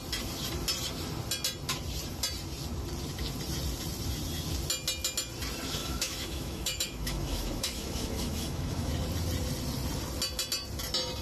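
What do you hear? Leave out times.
Long flat metal spatula scraping, chopping and clanking against a large flat metal griddle in short bursts, with food frying in oil underneath.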